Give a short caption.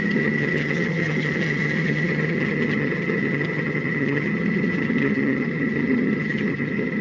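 Car engine running while driving through a series of bends, its pitch stepping up and down as the revs change, with a steady high whine above it.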